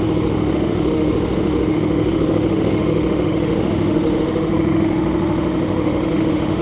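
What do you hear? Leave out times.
2015 Aprilia Tuono V4's V4 engine through a GPR Thunderslash aftermarket exhaust, idling steadily.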